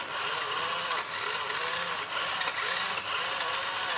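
Toy RC off-road car with a smoke-spraying exhaust, switched on and held in the hand, giving a steady electric whirr with a faint wavering tone that rises and falls about twice a second.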